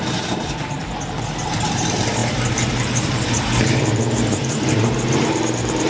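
Custom classic Chevrolet pickup's engine idling loudly with a deep, steady running sound.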